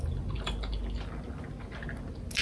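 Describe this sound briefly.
A person quietly chewing french fries close to the microphone: soft mouth sounds and small wet clicks.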